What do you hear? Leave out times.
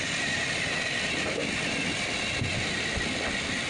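Battery-powered Trackmaster toy train motor whirring along plastic track with a faint wavering whine.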